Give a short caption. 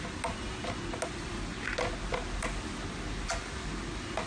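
Glossy slime popping and clicking as a finger pokes into it, forcing out trapped air.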